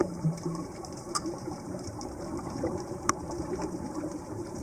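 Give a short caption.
Scuba diver's breathing heard underwater.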